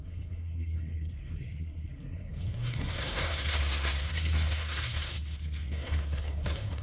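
Paper sandwich wrapper being crumpled and crinkled in the hands, starting about two and a half seconds in and breaking into separate crackles near the end.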